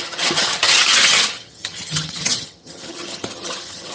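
Clear plastic cover film on a diamond painting canvas crinkling as it is lifted and handled, loudest about a second in, followed by quieter rubbing as hands smooth the canvas flat.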